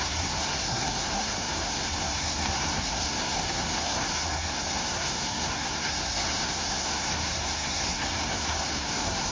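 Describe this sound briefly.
Fountain jet splashing down into its basin, a steady, unbroken rush of falling water.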